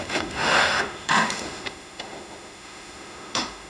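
Slices of baked apple roll being moved about on a china plate with a serrated knife: a soft crumbly scraping, then a sharp click on the plate about a second in, a couple of faint ticks, and another sharp click near the end.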